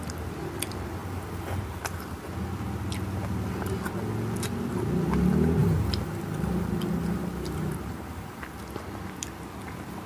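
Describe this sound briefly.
Close-miked chewing and mouth sounds of someone eating fried bangus (milkfish) and rice by hand, with small wet clicks and smacks.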